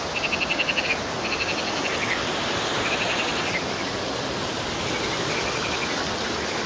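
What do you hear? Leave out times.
Frogs calling.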